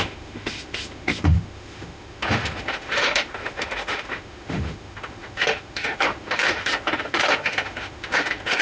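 Toy cars being rummaged through in a box: irregular clatter and knocks of hard toys against each other, with a heavier thump about one and a half seconds in and a busier run of clicks over the last few seconds.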